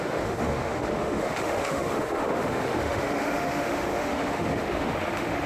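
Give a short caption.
Diesel engine of a tracked excavator running steadily as the machine drives past on its tracks, with a few faint knocks.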